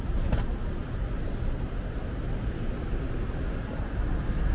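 Steady low rumble of vehicle or traffic noise, with a short click about half a second in.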